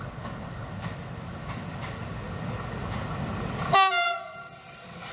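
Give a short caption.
Renfe class 253 (Bombardier TRAXX) electric locomotive hauling a container freight train, its wheel-on-rail rumble growing louder as it approaches.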